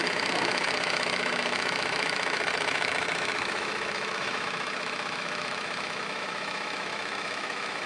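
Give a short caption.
Wilesco D18 toy steam engine running steadily, a fast continuous chuffing with steam hiss.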